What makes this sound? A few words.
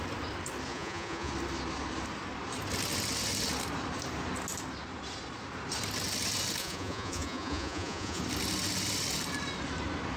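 sewing machine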